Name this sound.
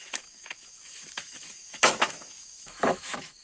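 vine and bamboo handling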